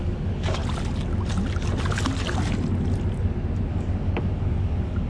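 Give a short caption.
Water splashing and dripping in four short bouts as a hooked striped bass is handled at the surface beside a kayak, over a steady low hum.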